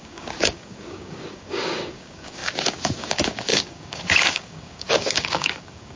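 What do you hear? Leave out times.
Clear plastic sleeve pages of a trading-card binder crinkling and crackling as they are handled and turned, in a run of short crackles.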